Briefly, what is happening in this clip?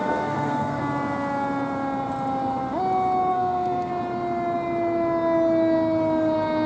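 Siren of a 2014 Pierce Saber fire engine on an emergency response, in the manner of a mechanical siren.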